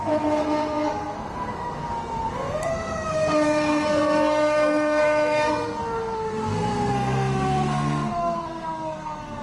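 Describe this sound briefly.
Emergency vehicle siren arriving over steady street traffic noise.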